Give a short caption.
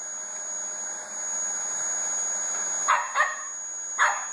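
Border terrier barking at a running Dyson vacuum cleaner.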